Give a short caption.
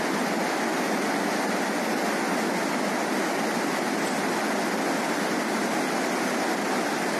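Mountain river rushing over rocks: a steady, unbroken water noise.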